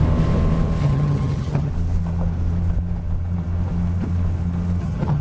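Outboard motor on an inflatable dinghy running at a steady cruising speed, a constant low hum, with water rushing past the hull and wind on the microphone.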